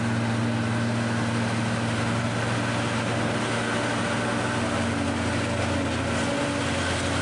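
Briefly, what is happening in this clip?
Heavy diesel truck engines running with a steady low hum as trucks drive past on the road.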